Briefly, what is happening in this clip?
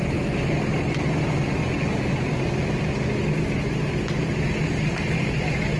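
Steady drone of a fire engine's motor running at the scene, with scattered sharp pops from the burning pickup truck.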